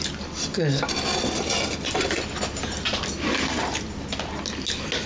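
Spoon and fork clicking and scraping against plastic bowls as people eat, in scattered light taps, with one short spoken word about half a second in.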